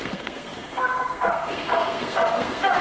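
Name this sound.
dog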